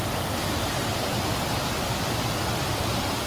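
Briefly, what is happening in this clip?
Waterfall pouring over rocks: a loud, steady rush of falling water.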